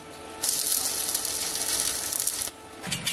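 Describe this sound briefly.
Stick (arc) welding on steel angle iron.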